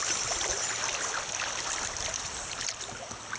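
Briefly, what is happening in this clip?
Creek water rushing and splashing around a kayak's hull as it runs a choppy riffle, with a low rumble on the microphone.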